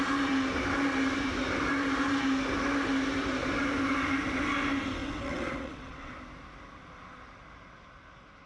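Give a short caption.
ICE high-speed electric train passing at speed.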